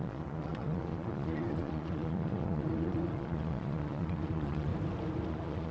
Stroomi Beach Tallinn, seaside
recording from the Sonic Surveys of Tallinn workshop, May 2010